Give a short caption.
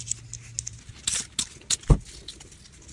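Sandpaper rubbed by hand in quick back-and-forth strokes on a pocket knife's G10 handle, sanding off excess glue around the shield.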